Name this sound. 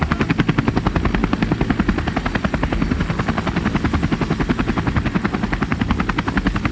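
helicopter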